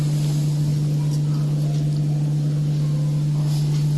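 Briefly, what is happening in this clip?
A steady low hum, one unchanging tone with a fainter tone above it, with a few faint clicks.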